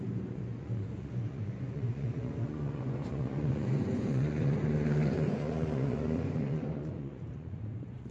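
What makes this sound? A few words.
car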